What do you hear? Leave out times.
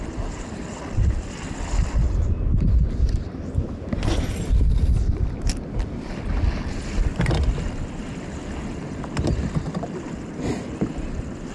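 Wind buffeting the microphone in uneven gusts, with a few sharp clicks and knocks scattered through.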